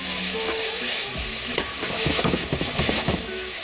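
Minced meat sizzling in a hot pan with no oil, while metal tongs stir it and knock and scrape against the pan, with two sharp clicks, one a little before two seconds in and one near the end.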